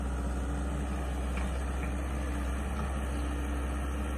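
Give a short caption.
Caterpillar E120B excavator's diesel engine running steadily, with a tone that swells at times as the hydraulics work.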